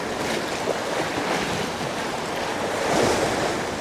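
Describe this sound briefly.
Sea waves washing steadily, with some wind on the microphone.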